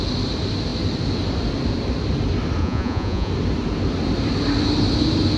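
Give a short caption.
Berlin S-Bahn class 480 electric multiple unit approaching and pulling in alongside the platform. Its running noise grows steadily louder as it nears.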